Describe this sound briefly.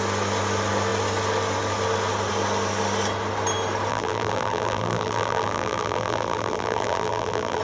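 Metal-cutting band saw running steadily, its blade sawing through a 4 mm-thick steel angle iron: a constant motor hum under the even noise of the cut.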